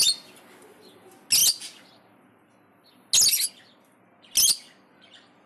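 Fischer's lovebirds in a cage giving five short, shrill calls, each a second or two apart.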